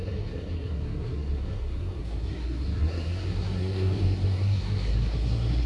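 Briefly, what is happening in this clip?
Scania single-deck bus engine heard from inside the passenger saloon while the bus is driven, a steady low rumble that swells and eases several times as the engine note rises and drops back.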